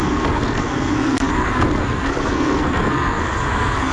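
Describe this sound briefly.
Wind rushing over the microphone of a handlebar camera on a moving electric scooter, a loud steady roar with a faint steady hum under it.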